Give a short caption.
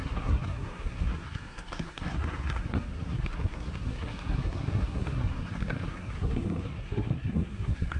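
Mountain bike riding down a dirt forest trail: wind rumbling on the camera's microphone.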